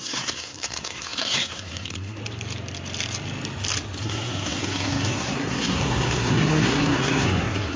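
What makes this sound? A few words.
packing tape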